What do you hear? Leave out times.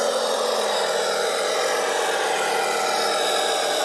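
Radio-controlled scale model vehicle running, a steady engine-like drone mixed with the whir of its electric drive, its pitch sweeping up and down as it drives.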